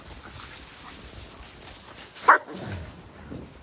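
A dog gives one short, sharp bark about two and a half seconds in while dogs play-fight, with dry leaves rustling under their paws.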